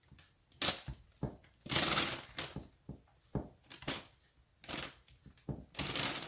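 Gallon Ziploc plastic bag crinkling and rustling in irregular bursts as it is held open and pieces of lamb are pushed into it.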